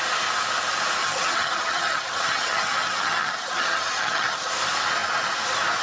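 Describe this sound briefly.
Homemade jet engine built from a car turbocharger, running with a loud, steady roar and hiss at low power.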